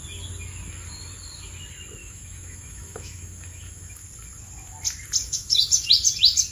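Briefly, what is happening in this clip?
Small birds chirping.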